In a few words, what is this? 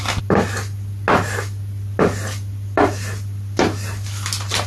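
handling noise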